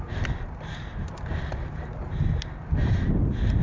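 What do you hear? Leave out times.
Hardtail mountain bike riding up a dirt trail: a low rumble of wind on the handlebar-mounted microphone mixed with tyres rolling over dirt, with scattered small clicks and rattles from the bike.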